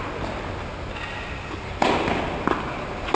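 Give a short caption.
Tennis ball knocks.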